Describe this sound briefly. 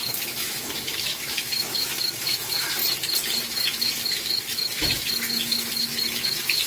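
Bananas frying in a wok of hot oil, with a light, scattered crackle.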